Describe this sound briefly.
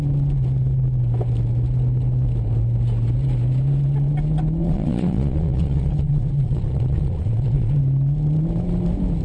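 2014 Mitsubishi Lancer Evolution's turbocharged 2.0-litre four-cylinder engine heard from inside the cabin, running hard on a rallycross run.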